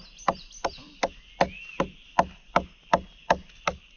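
A large knife chopping raw chicken on a wooden plank, evenly spaced blows about three a second.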